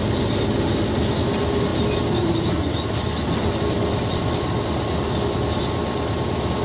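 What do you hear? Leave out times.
Inside the cab of a heavily loaded Isuzu GXZ tractor-trailer on the move: the diesel engine runs at a steady drone, with scattered knocks and rattles from the cab and rig.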